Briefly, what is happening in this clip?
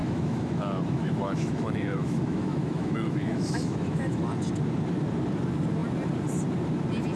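Steady cabin noise of a Boeing 787 airliner in cruise, the engines and airflow making an even low roar, with faint voices and a few light ticks over it.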